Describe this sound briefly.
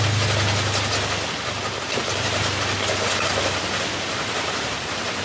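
Shaving brush scrubbing lather into a stubbled face: faint scratchy swishing strokes.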